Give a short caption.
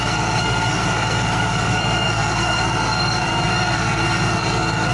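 US Jetting 4018 sewer jetter's engine and high-pressure pump running at a steady speed with a constant whine.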